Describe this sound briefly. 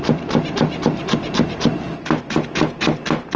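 Food prep on a kitchen board.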